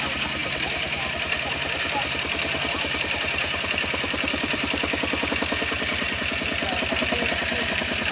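Tamping rammer (jumping jack compactor) running and pounding loose soil to compact it, with its small engine's noise and a rapid, even beat of foot strikes.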